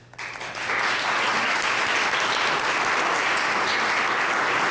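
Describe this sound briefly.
An audience applauding.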